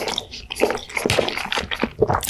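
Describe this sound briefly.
Wet eating sounds of a man slurping and chewing thick udon noodles in cheese sauce: clusters of slurps, mouth clicks and chewing in irregular bursts with short pauses.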